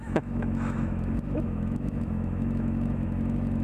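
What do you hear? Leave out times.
Honda Hornet 600 inline-four motorcycle engine idling steadily.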